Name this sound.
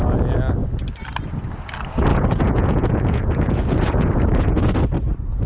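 wind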